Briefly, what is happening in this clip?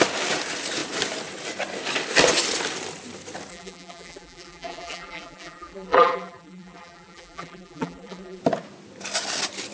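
Tissue paper and shredded paper packing rustling and crinkling as a helicopter canopy is pulled out of a cardboard box.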